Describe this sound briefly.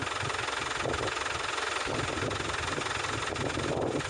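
An off-road 4x4's engine idling steadily.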